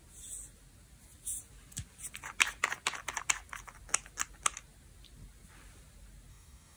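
Nail polish bottle's plastic cap being twisted open in the fingers: a run of quick, irregular clicks and crackles, from about one and a half seconds in to about four and a half seconds in.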